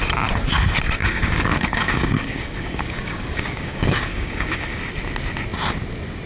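Low background hum with a few irregular knocks and rubs from a handheld camera being moved about. The loudest knocks come about a second in and about four seconds in.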